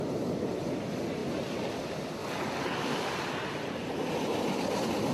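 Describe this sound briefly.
Sea surf washing against the base of a limestone sea arch and cliffs.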